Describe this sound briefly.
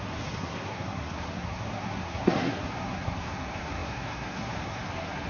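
Diesel engine of a Renault lorry tractor unit running at low revs as it slowly tows a large fairground ride trailer past, growing gradually louder as it comes closer.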